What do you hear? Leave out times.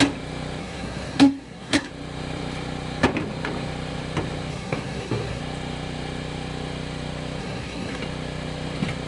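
Sharp metal knocks on the cut steel shell of a sealed AC compressor as its top cap is knocked loose.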